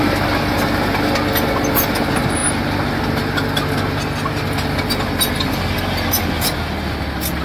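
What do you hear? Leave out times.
Diesel engine of a heavy construction machine running steadily, its pitch shifting a little as it works, with scattered light clanks.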